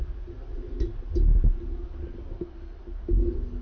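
Handling noise from a microphone on a desk boom arm being moved into position: low thumps and knocks, the loudest about one and a half seconds in and another near the end, with a few light clicks.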